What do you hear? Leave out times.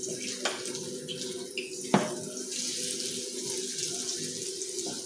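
Egg frying in oil in a pan with a steady sizzle.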